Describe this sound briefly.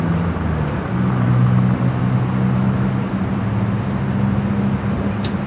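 A vehicle engine idling, a steady low hum with several pitched tones.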